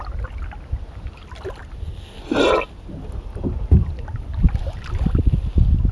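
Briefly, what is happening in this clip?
Small water sounds from a kayak on a rippled reservoir: light lapping and splashing against the hull, with wind rumbling on the microphone.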